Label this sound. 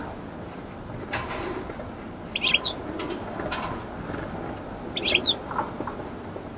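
goldfinch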